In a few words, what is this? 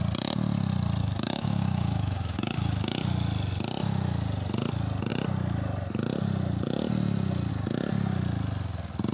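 motorcycle engine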